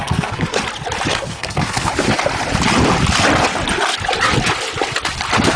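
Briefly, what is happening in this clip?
Two dogs, a springer spaniel and a Jack Russell terrier, splashing and paddling through a shallow pool of bog water, with irregular sloshing and splashes. Wind buffets the microphone at the same time.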